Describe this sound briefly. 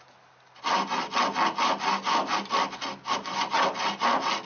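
Old keyhole saw cutting through a stick of dry, seasoned wood in rapid, even back-and-forth strokes.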